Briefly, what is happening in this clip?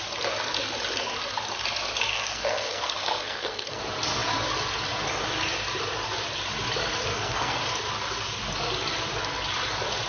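Hot spring water spilling steadily over a notch in the rim of a wooden bathtub and splashing onto the tiled floor, the constant overflow of a free-flowing (kakenagashi) bath.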